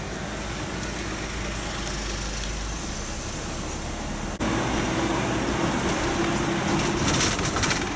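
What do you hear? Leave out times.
Road vehicle driving in town traffic, heard from inside the cabin: a steady low engine hum with tyre and road noise.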